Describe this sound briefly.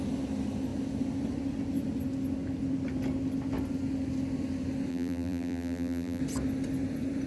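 Hyundai Robex excavator's diesel engine running steadily, a constant low hum with a steady tone over it, and a few brief sharp clicks.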